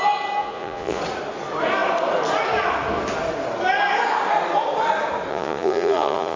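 Voices shouting in a large echoing hall during an amateur boxing bout, with occasional short thuds.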